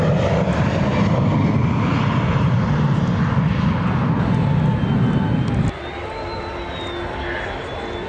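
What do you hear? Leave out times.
Turkish Air Force F-16 jet on landing approach with its gear down.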